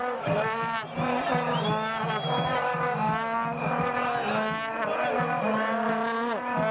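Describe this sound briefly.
Plastic stadium horns (vuvuzelas) blaring steady held low notes, with a crowd of football fans singing and shouting over them.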